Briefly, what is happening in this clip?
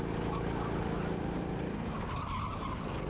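Go-kart engine heard from onboard, lapping a track.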